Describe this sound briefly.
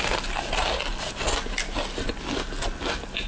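Close-up eating sounds of a chocolate-coated ice cream bar: the hard chocolate shell cracks and crunches in many irregular sharp snaps as it is bitten and chewed.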